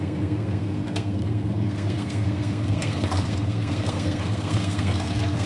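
Hisense top-loading washing machine running a wash cycle: a steady motor hum with water sloshing as the tub agitates clothes in soapy water.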